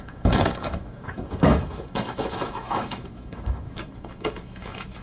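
Trading cards and foil card-pack wrappers being handled: bursts of rustling and crinkling with small clicks, and one sharp knock about a second in, the loudest sound.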